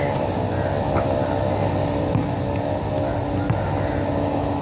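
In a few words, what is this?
basketball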